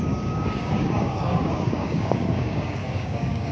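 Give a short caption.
Outdoor ambience recorded on a smartphone's microphone: a steady low rumble with the distant voices of people gathered around.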